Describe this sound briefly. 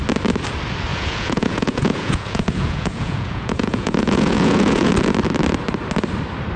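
Aerial firework shells from a daytime smoke-and-colour display bursting in quick succession.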